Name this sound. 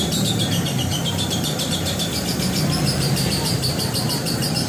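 cricket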